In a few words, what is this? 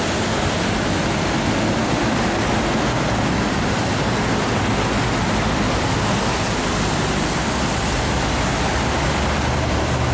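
road traffic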